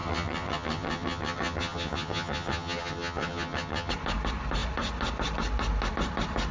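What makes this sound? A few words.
pastel on paper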